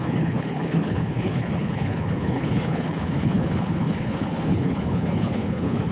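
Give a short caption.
Freight train of boxcars rolling along the line, heard from on top of a car: a steady rumble and clatter of wheels on the rails, with a few brief faint squeals.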